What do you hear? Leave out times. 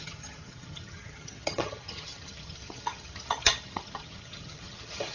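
Onions and green chillies frying in oil in a metal pot, sizzling steadily while a slotted spatula stirs, with many sharp scrapes and taps of the spatula against the pot.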